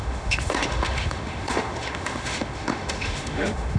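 Tennis ball struck by rackets on an outdoor hard court during a doubles rally: sharp pocks, one about three-quarters of a second in and a louder one about a second later, with a few fainter taps.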